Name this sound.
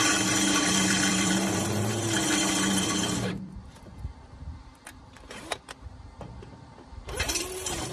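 drill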